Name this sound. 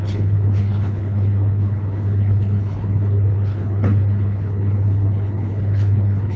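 hum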